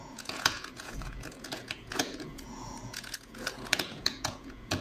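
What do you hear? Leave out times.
A plastic 3x3 Rubik's cube being turned by hand, its layers clicking and rasping in quick, irregular runs.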